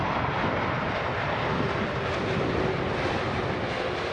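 Four CFM56 jet engines of an Airbus A340-300 running steadily: a wide, even rushing noise with a faint steady hum underneath.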